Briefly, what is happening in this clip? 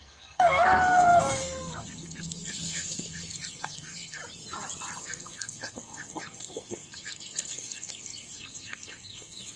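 Chickens in a yard.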